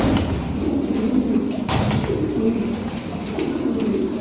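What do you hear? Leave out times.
A flock of Lahore pigeons cooing together, many overlapping low coos in a continuous murmur, with a few brief flutters of wings.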